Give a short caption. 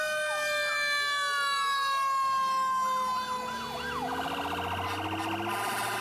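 Several fire truck sirens sounding at once, overlapping wails, a fast yelp and long slowly falling tones.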